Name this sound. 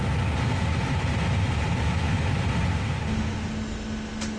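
igniter plug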